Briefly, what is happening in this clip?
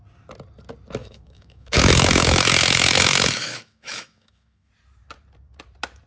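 Impact wrench spinning lug nuts off a golf cart wheel in three short bursts.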